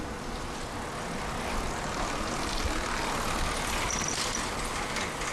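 A vehicle passing close by, its noise swelling to a peak about four seconds in and easing off, with a brief high squeak at the peak.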